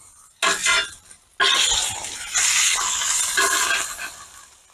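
Metal spatula scraping across the steel top of a Blackstone griddle, working under smash burgers to lift them off, with a hissing sizzle. There is a short scrape about half a second in, then a longer one lasting about three seconds.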